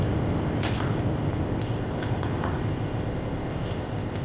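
A few faint, sharp clicks and taps, two about a second in and two more about two and a half seconds in, from digits being written by hand on screen, over a steady low electrical hum.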